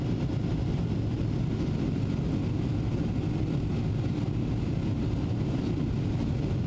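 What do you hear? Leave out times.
Steady cabin noise inside a Boeing 777-300ER in flight: the GE90 engines running and air rushing past the fuselage, a loud, even, low-pitched drone.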